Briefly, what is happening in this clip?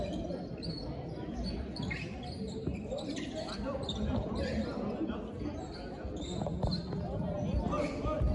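Basketball bouncing on a hardwood gym floor, with people talking and the echo of a large indoor gym.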